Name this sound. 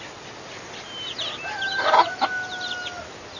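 river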